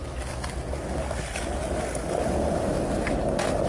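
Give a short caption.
Skateboard wheels rolling on asphalt, a steady low rumble, broken by several sharp clacks of the board hitting the street.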